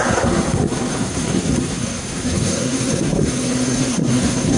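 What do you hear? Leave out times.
Inside the cabin, a 2006 Mini Cooper S John Cooper Works' supercharged 1.6-litre four-cylinder runs hard in third gear under race load.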